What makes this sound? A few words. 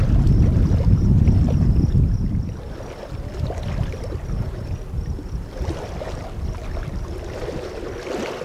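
wind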